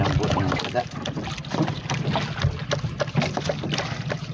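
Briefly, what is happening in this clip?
Small wooden outrigger boat afloat at sea: water slapping against the hull and wind on the microphone, with scattered knocks and a steady low drone underneath.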